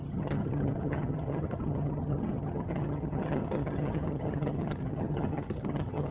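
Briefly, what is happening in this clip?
Motorcycle engine running at road speed with wind buffeting the microphone, a steady dense rumble.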